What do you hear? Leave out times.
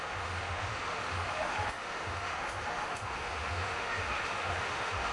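Tractor engine running as it passes close by, a low rumble that swells and eases over general street noise.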